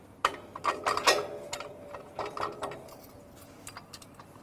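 Steel trailer jack being fitted onto a cattle chute's steel jack receiver and pinned in place: metal-on-metal clanks and rattles. The loudest clank, about a second in, rings briefly, and smaller clicks follow.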